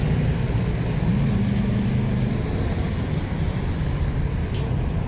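Street traffic on a busy city avenue: a steady low rumble of passing vehicles. One engine's pitch rises about one and a half seconds in as a vehicle accelerates.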